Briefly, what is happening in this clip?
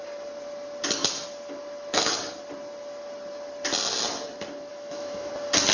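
R-Tech MIG welder arc crackling as galvanized steel pipe sections are welded: several short tack welds.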